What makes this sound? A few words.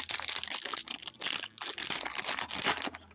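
foil wrapper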